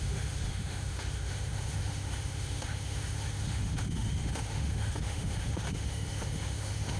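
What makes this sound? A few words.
spade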